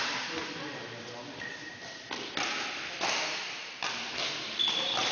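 Badminton play in a large, echoing sports hall: several sharp racket strikes on a shuttlecock, each ringing out in the hall, with shoes squeaking briefly on the court floor and voices in the background.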